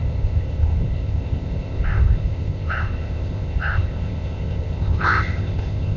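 A steady low rumble, with short bird calls about a second apart that come closer together and louder near the end.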